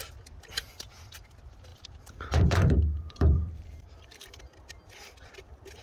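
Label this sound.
thump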